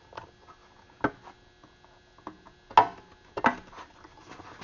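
A handful of sharp metallic clicks and knocks from a hand pop-rivet tool and rivet being fitted into a drilled hole in a sheet-metal tray's edge, the loudest about three seconds in.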